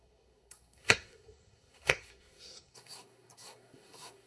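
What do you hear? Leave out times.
Kitchen knife cutting mini peppers on a wooden cutting board: two sharp knocks, a run of softer clicks.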